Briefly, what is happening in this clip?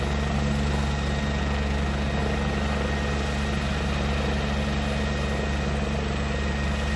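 Military helicopter running on the ground before takeoff: its turbine engine and rotor run steadily, a high whine held over the heavy low rotor noise, with no change in pitch or level.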